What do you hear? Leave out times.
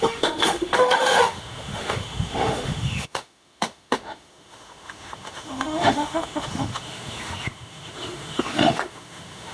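Irregular knocks and scrapes of a plastic bucket packed with damp earth being handled, turned over onto a tile board and lifted off the moulded earth mound. Clucking calls sound here and there.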